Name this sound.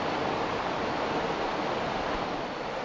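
spring water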